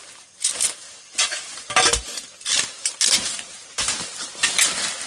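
A machete chopping into forest soil, leaf litter and roots, digging at the base of a wild yam to reach the tuber. It strikes again and again in irregular strokes, about two a second.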